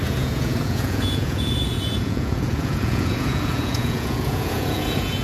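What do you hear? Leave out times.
Road traffic crossing: scooters and motorcycles running past and a car driving by, a steady low engine rumble. A few short high beeps come through now and then.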